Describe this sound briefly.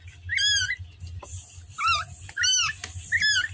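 Newborn kittens mewing.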